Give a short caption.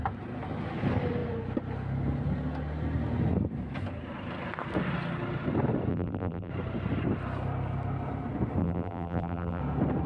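Engine of a small vehicle running steadily as it drives along a street, its low hum rising and falling a little with speed, under a rumble of road noise and wind buffeting the microphone.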